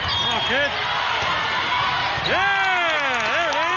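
A volleyball rally with ball thuds and short squeaks in the first second. From about two and a half seconds in, several high-pitched girls' voices shout together as the point ends.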